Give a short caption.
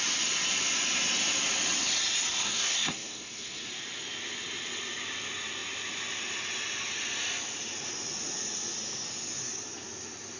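CNC plasma cutting torch.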